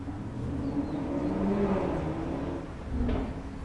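A motor vehicle's engine running nearby, a low rumble that swells over the first two seconds and then eases off, with a brief louder sound about three seconds in.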